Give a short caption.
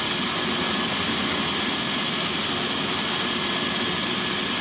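Eurocopter EC135 T2+ helicopter's twin Turbomeca Arrius 2B2 turboshaft engines and rotor running on the ground ahead of lift-off. It is a loud, steady turbine whine with several high tones over a constant rotor rumble, unchanging throughout.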